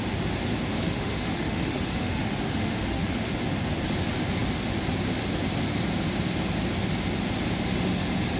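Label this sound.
noise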